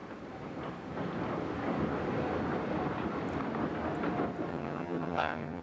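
Cog railway train on the Zugspitze line running along its track, a steady running noise heard from inside the carriage.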